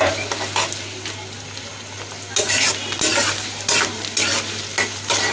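Sliced onion and garlic frying in hot mustard oil in a karai, sizzling steadily. From about two seconds in, a metal spatula stirs them with repeated sharp scraping knocks against the pan, roughly twice a second.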